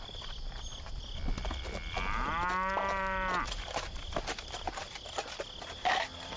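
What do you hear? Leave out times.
Cows mooing.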